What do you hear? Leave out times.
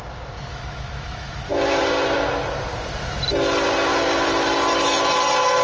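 Diesel freight locomotive's multi-tone air horn blowing.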